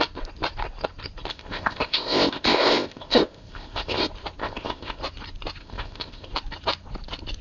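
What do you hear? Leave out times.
Close-miked eating of wide noodles in spicy soup: wet chewing and smacking mouth sounds, broken several times by loud slurps of noodles.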